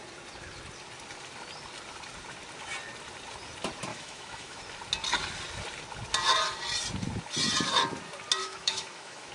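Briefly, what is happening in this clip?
Egg korma sizzling in a large metal pot, stirred with a metal spatula that scrapes and clicks against the pot, and a metal lid clanking as it is lifted off and put back.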